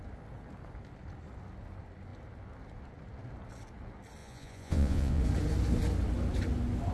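Low, steady vehicle rumble that turns suddenly much louder about five seconds in, with a steady engine hum under it.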